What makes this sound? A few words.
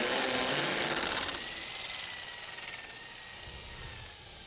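hammer drill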